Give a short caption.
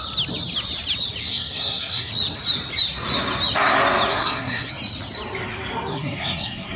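A crowded brood of white Pekin ducklings peeping without pause.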